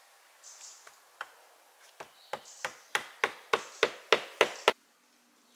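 A hand tool hammering on a vertical wooden slat of a log wall: a few light taps, then a rapid run of blows, about three a second, each louder than the last, that stops suddenly.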